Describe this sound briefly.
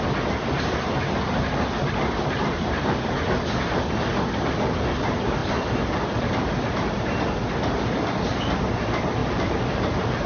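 Triple-expansion steam engine of a twin-screw steamship running, heard close up in its engine room: loud and steady, without pause.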